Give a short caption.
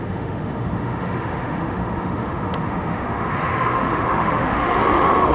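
Steady street background hum.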